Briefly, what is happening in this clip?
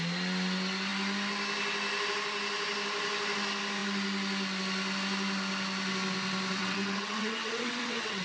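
BMW HP4's 999 cc inline-four revving hard in a stationary burnout, the rear tyre spinning and smoking against the ground.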